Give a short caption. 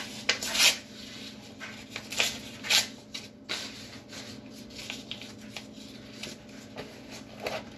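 Hand staple gun firing staples through plastic sheeting into the wooden ceiling framing: about half a dozen sharp clacks, irregularly spaced, with smaller clicks and handling noise in between.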